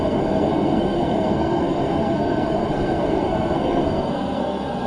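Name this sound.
gas forge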